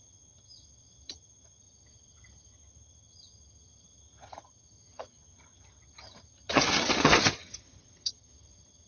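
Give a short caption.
Coconut palm fronds rustling as a trained pig-tailed macaque works a coconut loose.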